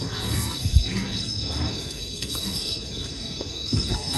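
Night insects chirping steadily in the background, a constant high trill, with a couple of faint knocks from handling the plants.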